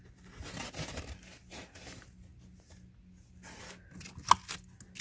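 Handling noise: rustling and scraping as a hand works among the car's wiring harnesses, connectors and foam trim lining, with one sharp click about four and a half seconds in.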